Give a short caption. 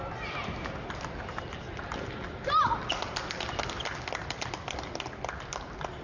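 Table tennis balls clicking off paddles and tables in a hall with several matches going.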